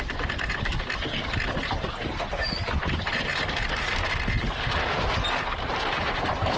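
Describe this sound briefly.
Sailboat under sail: wind buffeting the microphone over the rush and slap of water along the hull.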